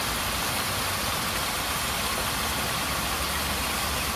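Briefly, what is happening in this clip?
Paddlewheel pond aerator running steadily: a low motor hum under continuous splashing water.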